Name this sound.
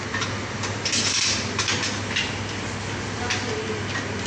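air conditioner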